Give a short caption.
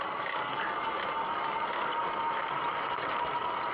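Fat-tyre e-bike under pedal assist going uphill on a dirt track: a steady whine from the 750 W motor over the clicking and rattling of a dry chain that needs lubrication.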